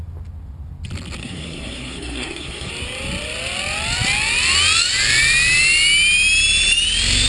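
Electric motor and rotor head of an Align T-Rex 450 Pro RC helicopter spooling up from rest: a whine starts about half a second in and rises steadily in pitch, growing louder, over a low rumble.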